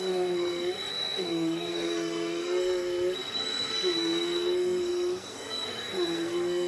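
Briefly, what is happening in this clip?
Dirt Devil Dynamite upright vacuum cleaner running on carpet.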